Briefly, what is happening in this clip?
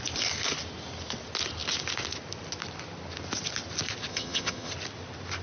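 Plastic sleeves of sticker sheets crinkling and rustling as they are pulled from a mailer and handled.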